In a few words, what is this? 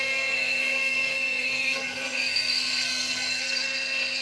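CNC router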